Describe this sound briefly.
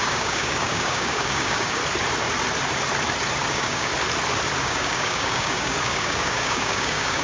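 Small waterfall splashing steadily over stone ledges into a pool: an even, unbroken rush of falling water.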